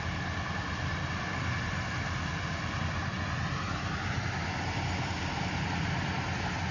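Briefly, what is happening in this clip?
Crawler combine harvester running as it cuts rice.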